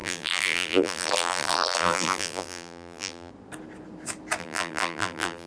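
A burst of crinkly clattering handling noise, then a quick run of knife strokes mincing garlic on a wooden cutting board, about five sharp chops a second.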